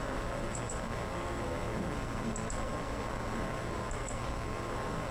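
Three faint computer mouse clicks, each a quick double tick of the button going down and coming up, about one and a half to two seconds apart, over a near-silent background hiss.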